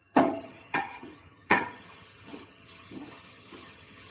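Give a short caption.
Steel spoon knocking and scraping against the inside of a metal pressure cooker while stirring herbs into thick masala: a string of sharp clanks.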